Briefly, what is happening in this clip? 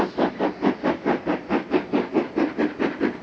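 Steam locomotive 3526, a 4-6-0, working under steam as it approaches.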